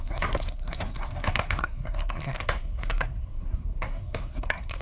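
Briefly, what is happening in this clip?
Thin clear plastic bag crinkling as an action figure is worked out of it: a dense, irregular run of small crackles and rustles.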